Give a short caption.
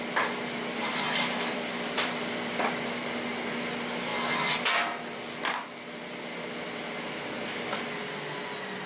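Woodworking with hand tools: irregular sharp knocks and taps on wood.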